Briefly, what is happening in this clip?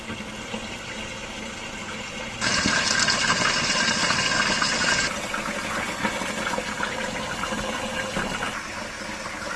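Frozen chicken pieces sizzling steadily in hot oil in a karahi under a glass lid.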